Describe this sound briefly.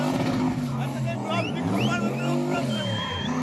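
A car engine revving hard and repeatedly, its pitch swinging up and down, as the car spins its rear tyres in a burnout and drift. The tyres screech and skid throughout.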